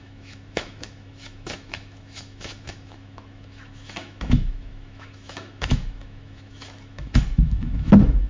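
A tarot deck being shuffled by hand: a run of light, irregular card clicks and flicks. Duller knocks come at about four and a half and five and a half seconds in, and a cluster near the end as the cards meet the table, the loudest of them just before the end. A faint steady hum sits underneath.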